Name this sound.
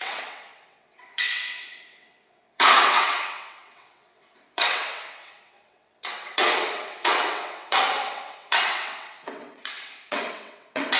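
impacts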